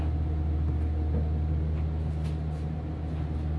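A steady low mechanical hum with several steady overtones, and a few faint clicks.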